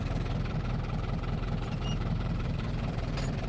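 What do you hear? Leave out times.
Fiat 70-66 tractor's four-cylinder diesel engine running, heard from inside the cab.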